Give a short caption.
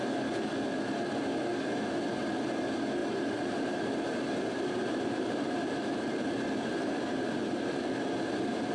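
Steady, loud drone of a shop heater running, with a thin steady high tone over it.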